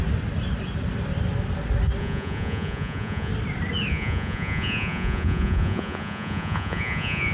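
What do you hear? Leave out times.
Evening outdoor ambience: scattered short bird chirps over a steady low rumble.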